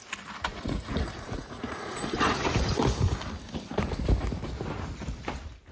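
Mountain bike rolling down a steep rock slab: the tyres and frame knock and rattle irregularly over the rock, loudest about two and a half seconds in. A thin, high squeal comes and goes over it.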